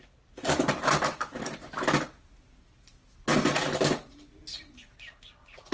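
Makeup pencils clattering against each other as a hand rummages through a collection of lip liners, in three bursts, the last one brief near the end.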